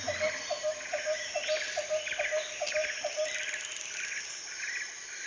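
Forest ambience of birds and insects: a short call repeated about five times a second, stopping a little after halfway, with bursts of chirping and trilling and a few whistled sweeps over it.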